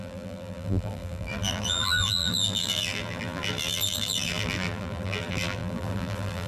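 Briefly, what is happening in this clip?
Caterpillar 302.5C mini excavator running as its boom and bucket are worked.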